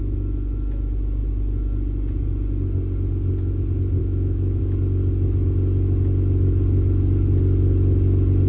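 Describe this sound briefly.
Honda Civic Si 2.4-litre K24 four-cylinder breathing through an aftermarket downpipe and exhaust, idling steadily after a cold start.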